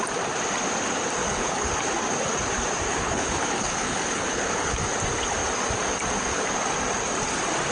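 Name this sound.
eel splashing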